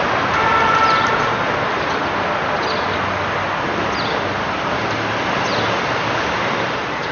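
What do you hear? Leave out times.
Steady outdoor city background noise.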